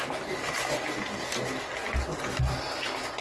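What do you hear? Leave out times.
Black origami paper being folded and creased by hand: irregular crisp rustles and crackles.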